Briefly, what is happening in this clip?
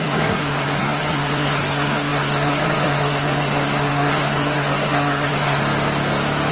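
Honda EU2000i inverter generator's single-cylinder four-stroke engine pull-started cold with the choke on: a whir of the recoil cord.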